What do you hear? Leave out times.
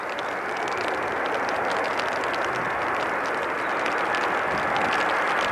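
Jet airliner's engines, a steady rushing noise that grows louder throughout, with a faint steady whine above it.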